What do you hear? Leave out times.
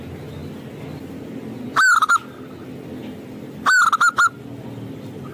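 Zebra dove (perkutut) singing.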